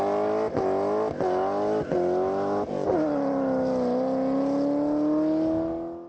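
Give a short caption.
Chevrolet Camaro accelerating hard.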